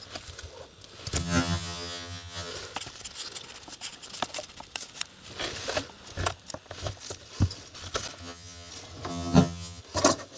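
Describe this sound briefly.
Irregular clicks, taps and light rustles of gloved hands handling a laptop's plastic case and LCD screen panel, with a few sharper knocks now and then.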